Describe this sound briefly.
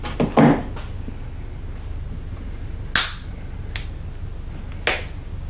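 Black plastic shim being snapped and broken down to size by hand.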